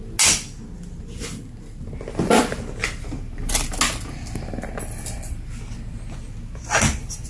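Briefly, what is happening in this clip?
A handful of sharp plastic clicks and knocks from a small round Brennenstuhl battery LED work lamp being handled, its push-button switched and the lamp knocked against the mat.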